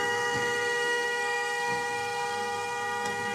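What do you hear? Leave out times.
Vehicle horns blaring together in one steady, unbroken chord that holds its pitch throughout, with a few faint knocks under it.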